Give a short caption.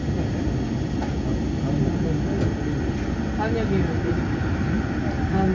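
Yongin EverLine light-metro train running along elevated track, a steady rumble of wheels and running gear heard from inside the front car.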